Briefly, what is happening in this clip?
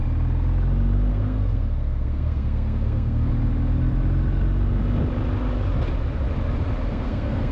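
Motorcycle engine running while riding in town traffic.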